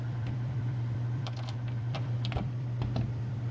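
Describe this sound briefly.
The 1931 Frigidaire W-5 refrigerator's condensing unit (electric motor and flywheel compressor) running quietly with a steady low hum, just started after being charged with refrigerant.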